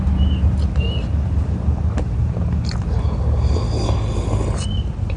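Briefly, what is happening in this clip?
Eating sounds: chewing and a few mouth clicks.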